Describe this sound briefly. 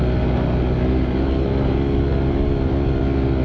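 Kawasaki KLX110 pit bike's small air-cooled single-cylinder four-stroke engine revving up and down under riding load, its pitch rising and falling with throttle and gear changes.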